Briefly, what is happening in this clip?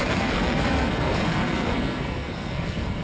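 Passenger train coaches passing close by, their wheels running over the rails in a loud, steady rush of noise that swells and eases a little as the cars go past.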